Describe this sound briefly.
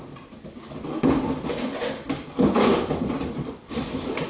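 A cardboard box being pulled open and its packaging handled.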